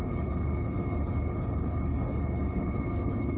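Steady engine drone of an aircraft in flight, heard from inside the cabin, with a constant hum and several steady tones running unchanged.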